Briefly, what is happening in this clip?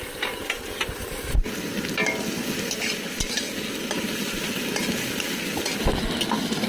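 Chopped red onions frying in hot oil in an aluminium wok.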